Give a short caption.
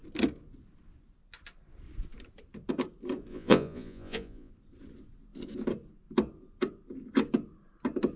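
Hands working wires and connectors in a heat pump's outdoor-unit control panel while swapping out the defrost board.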